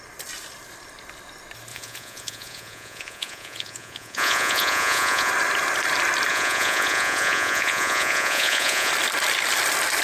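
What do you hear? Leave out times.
Whole crappie frying in hot oil in a small frying pan.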